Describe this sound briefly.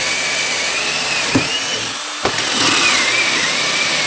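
HART cordless drill boring a row of holes into solid wood. Its motor whine wavers and sags in pitch under load, with three brief stops as it moves from one hole to the next.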